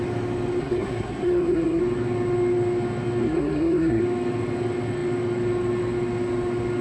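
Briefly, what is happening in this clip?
Hot melt adhesive coating and laminating machine for label stock running: a steady mechanical hum with one strong, steady mid-pitched tone and fainter higher tones over it.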